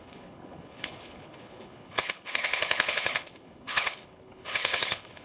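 Airsoft rifle firing: a single shot, then three rapid full-auto bursts of fast, evenly spaced shots, the first and longest lasting about a second.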